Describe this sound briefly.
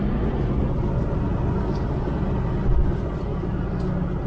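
Steady engine and road hum inside a moving Jeep.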